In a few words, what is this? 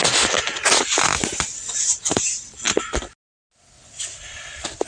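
rustling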